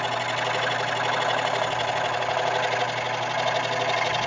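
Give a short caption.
Early-1930s Dunlop scroll saw, belt-driven from a separate electric motor, running steadily as its blade saws through a wooden board.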